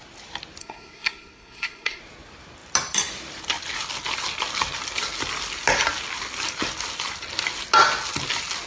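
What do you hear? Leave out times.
A wooden spoon and utensils knocking against a stainless steel mixing bowl.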